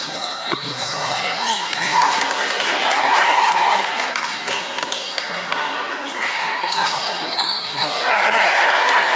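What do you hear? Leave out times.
Basketball game in a large gym: the ball bouncing on the hardwood court among short knocks of play, with voices calling out, all echoing in the hall.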